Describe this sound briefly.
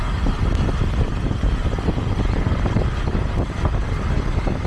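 Steady road noise of a vehicle travelling at motorway speed: an even low rumble of tyres on the road surface, unchanging throughout.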